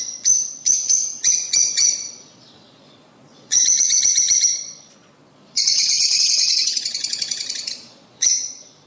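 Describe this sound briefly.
Lovebirds calling in rapid runs of high-pitched chirps, bursts of several quick calls with brief lulls between them.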